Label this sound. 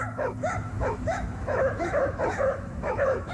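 dog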